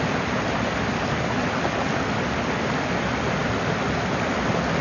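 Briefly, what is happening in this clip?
Shallow, clear stream babbling over rocks and spilling over a low line of stones: a steady rush of water.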